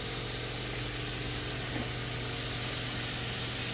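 Blueberry packing-line machinery running steadily: a vibratory feeder chute and roller conveyor give a constant low hum under an even mechanical whir.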